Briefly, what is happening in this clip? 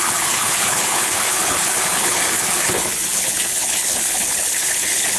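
Kitchen tap running steadily, water spraying from a pull-out hose faucet onto plastic-bagged chicken ham in a stainless steel sink to quick-cool it and stop it cooking further.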